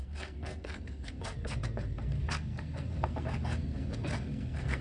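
Rapid, irregular scraping strokes of a small wooden scrap spreading wet white glue across a plywood door panel, with a steady low hum underneath.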